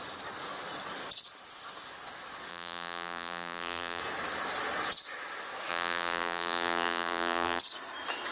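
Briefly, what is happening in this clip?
Small birds chirping.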